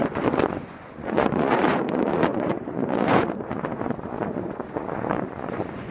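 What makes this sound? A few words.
wind noise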